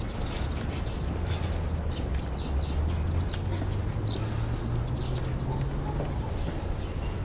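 Outdoor ambience: a steady high insect drone with faint bird chirps scattered through it, over a low steady hum.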